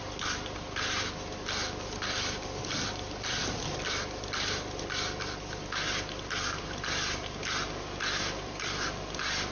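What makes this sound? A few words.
percussion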